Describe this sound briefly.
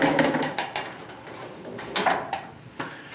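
Main door of an Automatic Products snack vending machine being unlocked and swung open.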